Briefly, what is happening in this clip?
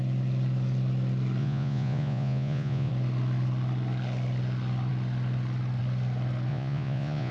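Hawker Hurricane's Merlin V12 engine running at low power.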